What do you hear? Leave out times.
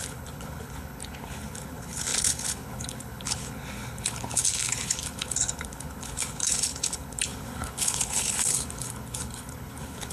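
Close-miked eating sounds: chopsticks clicking against a bowl and the wet smacks of chewing braised kimchi (kimchi-jjim), in scattered clusters of short clicks.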